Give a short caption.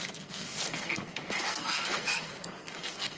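Rustling and scuffing with scattered light clicks as a rider climbs onto a parked motorcycle; no engine running.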